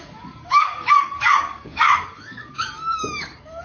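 Cavapoo puppies barking in high, sharp yips: four quick barks in the first half, then a longer, drawn-out wavering yelp about two and a half seconds in.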